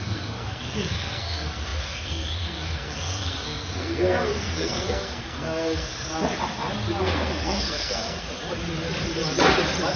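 Radio-controlled on-road cars' electric motors whining at high pitch, rising and falling as the cars speed up and slow around the track, with a sharp knock near the end.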